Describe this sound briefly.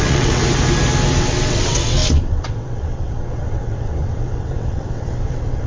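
Steady low hum of a car, heard from inside the cabin.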